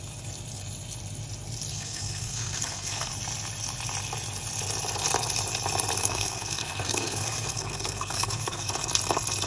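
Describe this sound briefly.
A stream of water poured into a stainless steel bowl of dry rice vermicelli, a steady splashing hiss that grows slightly louder as the bowl fills.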